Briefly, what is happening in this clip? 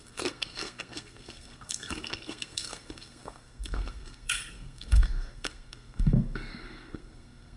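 Close-miked chewing and biting of cape gooseberries (golden berries): a steady run of wet mouth clicks and smacks, with a few dull thumps.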